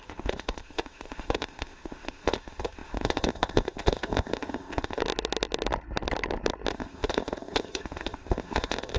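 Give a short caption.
Mountain bike riding a rough dirt singletrack, heard from a camera on the rider: a constant low rumble of wind and vibration with frequent irregular clatters and knocks as the bike rolls over roots and rocks.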